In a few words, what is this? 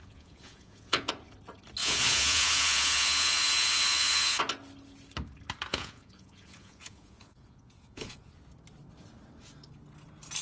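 power tool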